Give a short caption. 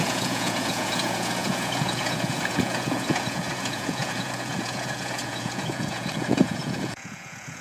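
Massey Ferguson 6470 tractor's diesel engine running steadily while ploughing.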